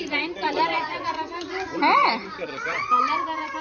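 High-pitched voices of children and women talking and calling out over each other, with one loud high call rising and falling about two seconds in.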